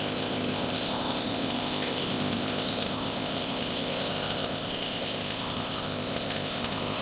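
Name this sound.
machinery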